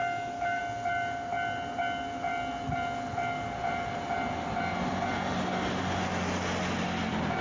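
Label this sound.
crossing bell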